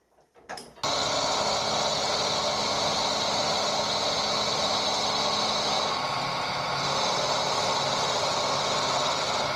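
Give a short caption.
Vertical milling machine running.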